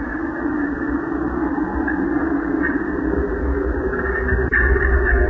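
A car approaching, its engine and tyre rumble growing steadily louder, heard through a security camera's low-quality microphone. A single sharp click comes about four and a half seconds in.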